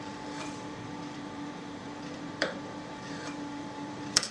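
Kitchen knife cutting through a small soft mould-rind cheese on a cutting board, the blade tapping the board lightly a little past halfway and clicking more sharply near the end, over a steady low hum.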